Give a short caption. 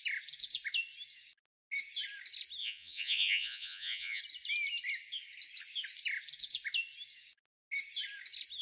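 Small songbirds chirping and twittering in a dense, busy chorus.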